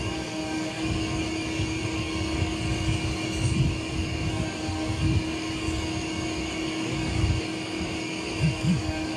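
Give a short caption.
Steady machine hum of a powered-on CNC lathe standing with its spindle stopped. It has a fixed low tone, several high whines and an uneven low rumble underneath.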